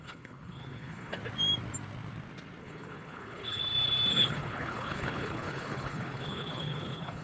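A TVS commuter motorcycle's engine running as the bike rolls in and comes to a stop. Brief high-pitched squeals are heard a few times, the loudest about three and a half seconds in.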